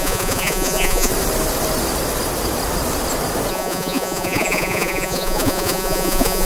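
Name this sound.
wind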